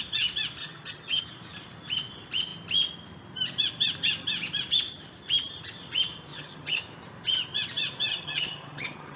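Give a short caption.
Squirrels chirping.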